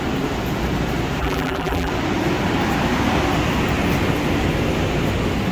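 Steady low noise inside a light rail car standing at a platform with its doors open, without any distinct knocks or voices.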